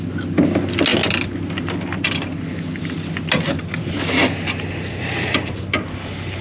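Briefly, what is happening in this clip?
Scattered knocks, clicks and rattles of a landed speckled seatrout and fishing gear being handled on a small boat's deck.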